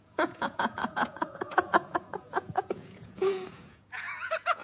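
Human laughter in rapid, rhythmic bursts of about five a second. It breaks off briefly about three and a half seconds in, then starts again near the end.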